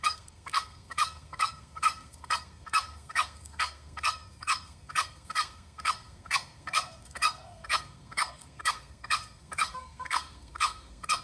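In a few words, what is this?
junglefowl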